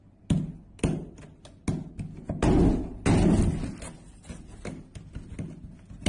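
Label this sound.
wall socket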